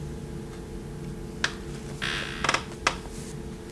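Paperback books being handled: a couple of light taps and a brief rustle as one book is put down and the next picked up, over a steady low room hum.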